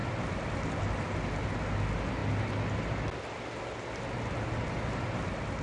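Heavy rain pouring steadily onto wet pavement.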